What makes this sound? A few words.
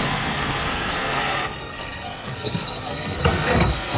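steam train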